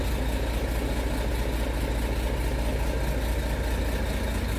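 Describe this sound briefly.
Diesel engine idling steadily, a deep, unbroken running sound with no change in speed.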